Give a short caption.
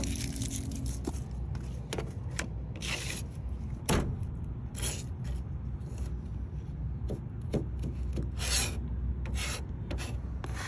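Kitchen knife chopping garlic on a plastic cutting board.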